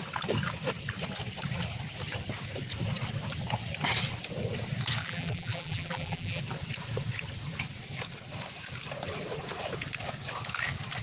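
Wet squishing and smacking of food, with many short sharp clicks, as bare hands mix a chili paste in a metal mortar and food is chewed.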